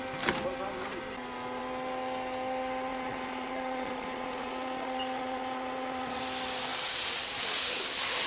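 A steady machine hum, with a couple of clicks near the start. About five and a half seconds in, a loud steady hiss rises and takes over.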